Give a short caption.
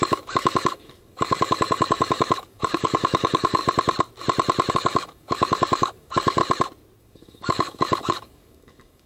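Airsoft gun firing on full auto in about eight rapid bursts, short and long.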